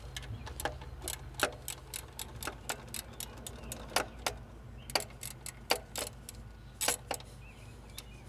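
Ratchet wrench clicking in short strokes: irregular sharp clicks, a few a second, stopping about three-quarters of the way through. It is turning the 15 mm bolt of a Jeep 4.0L's manual belt tensioner to slacken the serpentine belt.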